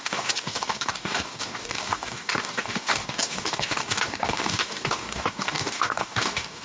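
Hooves of a string of pack horses clip-clopping at a walk on a rocky trail: many irregular strikes overlapping, several a second, with one louder knock about five and a half seconds in.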